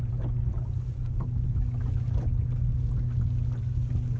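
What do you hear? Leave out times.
Wind buffeting the microphone and water slapping against the hull of a small dinghy under way.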